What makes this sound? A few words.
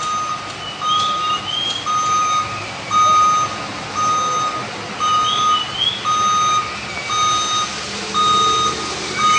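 backup alarm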